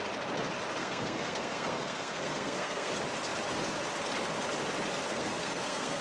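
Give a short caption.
Loud, steady, dense rattling noise of running machinery, unbroken throughout.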